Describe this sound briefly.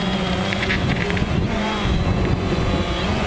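DJI Phantom quadcopter's motors and propellers buzzing steadily, heard up close from the camera on the drone itself. The pitch wavers up and down as the drone manoeuvres, with a thin steady high whine above it.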